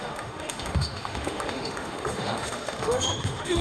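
Table tennis ball clicking off the bats and the table in a rally, in an irregular run of sharp clicks, with more ball clicks from neighbouring tables.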